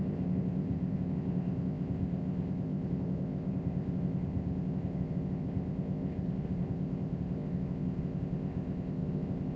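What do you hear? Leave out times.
Seaplane's engine and propeller droning steadily in level cruise flight, heard from inside the cabin, with a constant low hum over rushing noise.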